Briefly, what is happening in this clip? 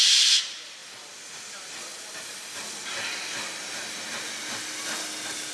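Steam locomotive 3237, a NSW C32 class 4-6-0, creeping along the platform with its cylinder drain cocks open, giving a loud, steady hiss of escaping steam.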